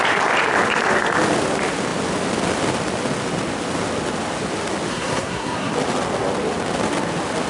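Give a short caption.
Audience applauding.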